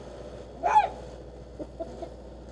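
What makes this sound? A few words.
animal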